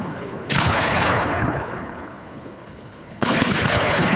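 Two aerial firework shells bursting, the first about a second in and the second near the end. Each sudden bang is followed by a long echoing rumble that slowly dies away, and the second bang comes with a few quick extra cracks.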